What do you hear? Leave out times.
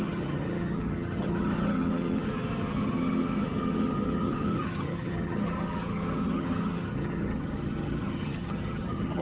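ATV (quad bike) engine under way on a dirt track.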